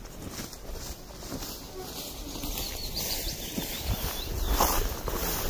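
Footsteps swishing through tall meadow grass, the rustling growing louder over the last couple of seconds as the walker comes closer, with a few faint bird chirps about three seconds in.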